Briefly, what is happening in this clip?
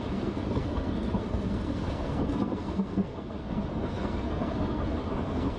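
Vintage Manx Electric Railway tram car running along its narrow-gauge track: steady wheel-on-rail running noise and rumble.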